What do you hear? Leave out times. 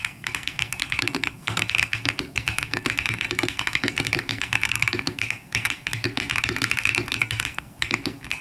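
Continuous fast typing on a Razer BlackWidow V4 75% mechanical keyboard with Razer Orange tactile switches, a dense stream of key clacks.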